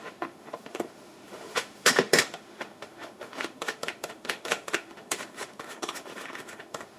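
Irregular clicks and taps of hard plastic as the shade-control knob is pried off an ESAB Origo-Tech welding helmet's plastic shell and the shell is handled, with a louder run of clicks about one and a half seconds in.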